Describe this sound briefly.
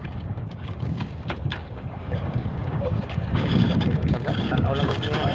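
Wind rumbling on the microphone over the wash of the sea, steady throughout.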